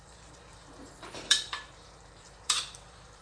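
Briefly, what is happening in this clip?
Metal spatula and tongs clinking and scraping against a wok as curry is lifted out into a bowl.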